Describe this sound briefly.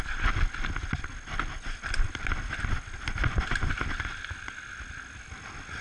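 Giant Trance 29 mountain bike descending a dirt trail, heard from a camera on the bike or rider: wind over the microphone and tyres rolling on dirt, with a steady high whirr.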